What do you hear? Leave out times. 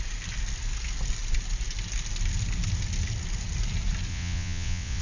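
Heavy thunderstorm rain falling steadily, a dense hiss.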